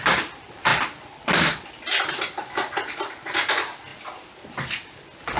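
Objects being handled and set down: about a dozen light, uneven clicks and knocks, the loudest a little over a second in.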